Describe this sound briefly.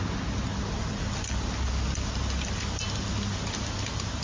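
Kittens eating dry kibble and wet food from a metal plate: scattered small clicks and crunches of chewing and of the plate, over a steady low rumble.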